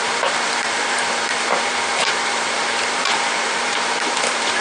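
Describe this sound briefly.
Light, irregular clicks and taps on clear acrylic cat shelves as a cat plays with a toy snake, about a dozen in all.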